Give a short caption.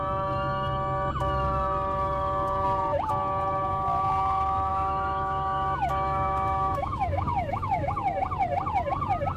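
Ambulance siren, loud.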